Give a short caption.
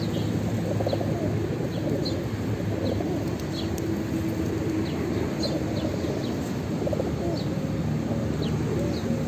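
A large flock of feral pigeons feeding close by: a steady rustle of wings and shuffling birds with cooing, and short high chirps scattered throughout.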